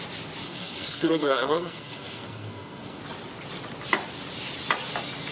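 A few sharp clicks of a screwdriver tip against a plastic under-hood fuse box as a blade fuse is pried out, over a steady hiss.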